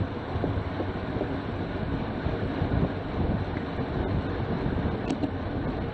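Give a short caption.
Steady rush of wind and tyre-on-tarmac noise from a road bicycle racing at about 29 mph.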